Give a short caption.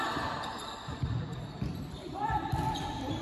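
Volleyball rally in a gym.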